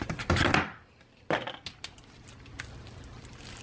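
A plastic-wrapped makeup palette being handled on a hard tabletop: a quick cluster of sharp knocks and clicks in the first second, another knock about one and a half seconds in, then faint light ticks.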